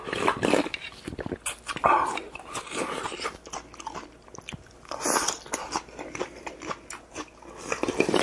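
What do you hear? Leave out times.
Close-up eating sounds: chewing and crunching of rice and side dishes, with many small clicks.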